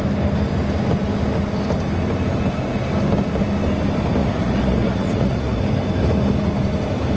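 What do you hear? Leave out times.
A vehicle driving at steady speed: an even engine drone with a steady hum and road rumble.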